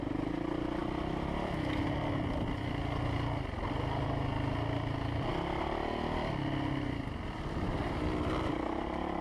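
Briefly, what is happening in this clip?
Dirt bike engine running hard on a trail, revving up and down over and over as the throttle is worked.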